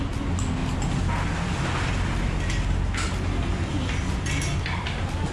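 Spoon and fork clinking and scraping against a plate while eating: several light, separate clinks over a steady low background rumble.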